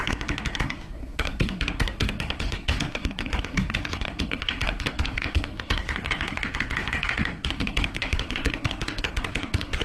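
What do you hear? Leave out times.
Gateron Brown tactile switches and dye-sub keycaps on a Paradox Gaming Ghost ZX68 mechanical keyboard being typed on quickly: a dense run of key clacks with a few brief pauses, picked up with the microphone close to the keys.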